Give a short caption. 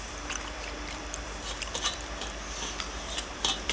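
Chewing and small wet clicks of people eating rice by hand, with fingers and food tapping on steel plates, over a faint steady hum.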